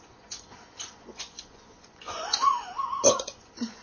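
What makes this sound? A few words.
burp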